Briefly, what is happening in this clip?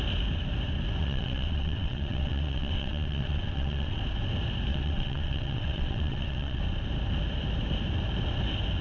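Motorcycle cruising at road speed: steady wind rush on the camera microphone over the engine's drone.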